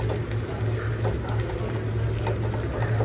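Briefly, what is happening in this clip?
Wooden spatula stirring thick tomato-onion masala in a stainless steel kadhai, with irregular scrapes and light taps against the pan, over a steady low hum.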